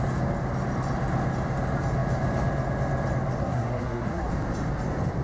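EMD diesel engines of a three-unit locomotive consist, two GP9u road switchers and an SW14 switcher, running with a steady low drone as the consist rolls slowly past.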